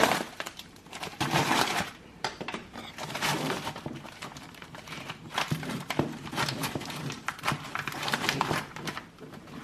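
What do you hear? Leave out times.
Kitchen food-preparation noise: irregular stretches of crackly, crinkly handling noise.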